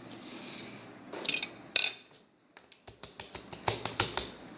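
Eating and handling noises as a forkful of banana pancake is bitten and chewed: a metal fork against teeth, mouth sounds and knocks on the camera. Two sharp, loud scrapes come a second or so in, then a run of quick small clicks in the second half.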